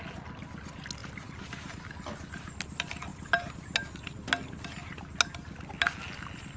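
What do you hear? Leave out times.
A metal spoon stirring a thick mixture in a glass mixing bowl, tapping and clinking against the glass in scattered, irregular clicks, some with a short ring.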